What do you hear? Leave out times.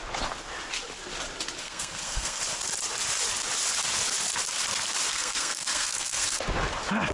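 Hunting dogs barking as they hold a young wild boar at bay, amid repeated crashing and snapping of branches and leaves as someone forces a way through dense undergrowth.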